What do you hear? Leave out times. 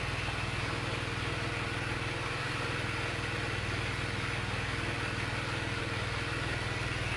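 Small 5.5 hp petrol engine running steadily, driving a horizontal screw-type pellet mill as it extrudes fish-feed pellets.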